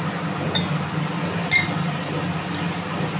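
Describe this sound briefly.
Hand mixing fish pieces in spice paste in a stainless steel bowl.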